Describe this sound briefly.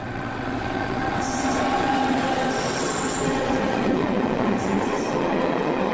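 Freight train of bulk cement tanker wagons rolling past, a loud steady rumble of wheels on rail.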